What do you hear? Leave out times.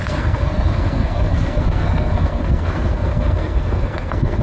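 A car driving over a rough, potholed road, heard from inside: a steady low road-and-engine rumble with scattered knocks.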